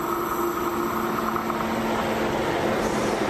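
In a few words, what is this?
train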